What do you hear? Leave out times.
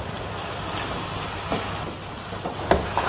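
Spinach, milk and rice sizzling in a hot pan while being stirred with a wooden spatula.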